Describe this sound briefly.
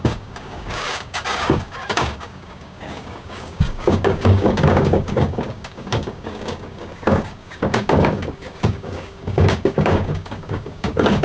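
Irregular knocks, thuds and scraping as a shower pan is worked into a wooden stud frame and pressed down onto the van floor.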